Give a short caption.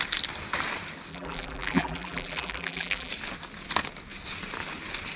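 Leaves and twigs rustling and crackling as someone pushes through dense scrub, with a few sharp snaps of small branches.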